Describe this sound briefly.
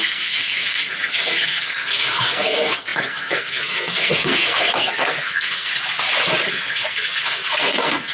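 Tap water running steadily into a sink while dishes are rinsed, with frequent clinks and knocks of a metal pot, plastic bowls and plates being handled and stacked.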